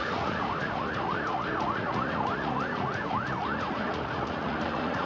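Emergency-vehicle siren in rapid yelp mode, its pitch sweeping up and down about three times a second, stopping shortly before the end, over a steady beat.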